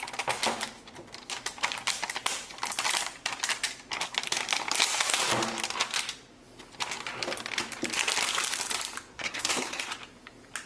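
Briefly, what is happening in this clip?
Clear protective plastic film on a graphics card crinkling and crackling as the card is handled and unwrapped.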